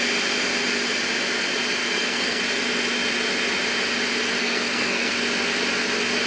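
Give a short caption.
Countertop blender running steadily, blending a liquid sauce: a loud, even whir with a faint steady whine, unchanging throughout.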